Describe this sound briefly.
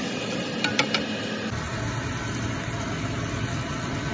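Shrimp and chopped garlic frying in a pan, a steady sizzle over a constant low hum.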